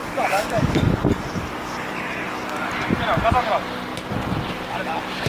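Players shouting to each other from across a small artificial-turf football pitch during play, with one sharp knock a little over three and a half seconds in.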